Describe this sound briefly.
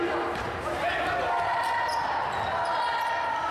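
Basketball game noise in a school gym: a ball bouncing on the hardwood under continuous overlapping chatter from spectators, echoing in the large hall.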